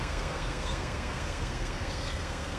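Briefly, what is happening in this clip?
Steady outdoor rumble of distant road traffic.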